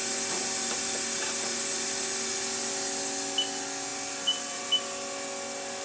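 Steady hum and hiss of a powered-on Haas ST-10 CNC turning center, made of several constant tones. Three short high beeps sound about three and a half, four and a half and five seconds in.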